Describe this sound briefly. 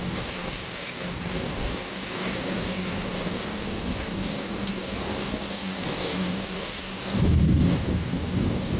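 Heavy rain pouring down in strong wind, a steady hiss of rain on the ground.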